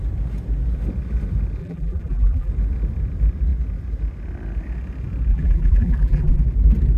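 Car driving on an unpaved dirt road, heard from inside the cabin: a steady low rumble of engine and tyres on the dirt.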